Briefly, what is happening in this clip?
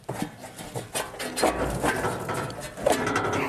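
Sheet-metal swing-out side hood panel on a tractor being unlatched and swung open.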